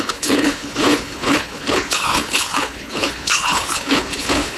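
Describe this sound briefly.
Close-miked biting and chewing of coarsely crushed ice: dense, irregular crunching and crackling of ice breaking between the teeth, going on without pause.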